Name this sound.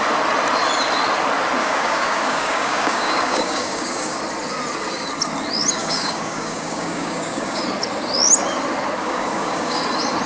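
birds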